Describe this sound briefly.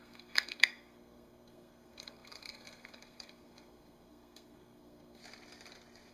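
Spoons and plastic pitchers of soap batter being handled: scattered clicks and knocks.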